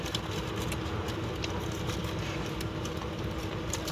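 Chewing a mouthful of chili cheeseburger, with faint crinkles of the foil wrapper, over a steady car-cabin hum that holds one constant tone.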